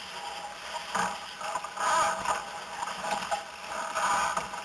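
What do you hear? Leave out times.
Wind rushing over the deck-mounted camera's microphone and water noise from a Formula 16 catamaran sailing at speed, an uneven rush that swells and fades, with a few brief knocks.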